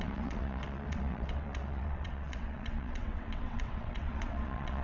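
Quick, even run of small sharp clicks, about three or four a second, from the push-button on an iDatalink BLADE-AL remote-start module being tapped over and over to step through its programming menu, over a faint steady hum.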